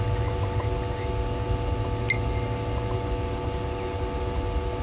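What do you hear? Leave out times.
Blacksmith lapwing's sharp metallic 'tink' calls, the alarm it gives at a raptor.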